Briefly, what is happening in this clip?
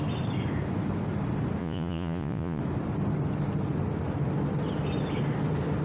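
Steady low background hum of an outdoor place.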